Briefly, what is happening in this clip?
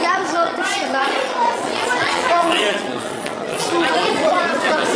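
Many people talking at once in a large hall: a steady chatter of overlapping voices with no single speaker standing out.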